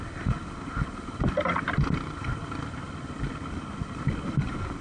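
Dirt bike on a steep rocky trail, its engine running at low revs under irregular thumps and knocks from the bike jolting over rocks and roots. The sharpest knocks come about two seconds in and again near the end.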